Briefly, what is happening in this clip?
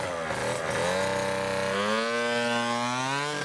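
Gilera Runner scooter's tuned two-stroke engine with an expansion-chamber exhaust.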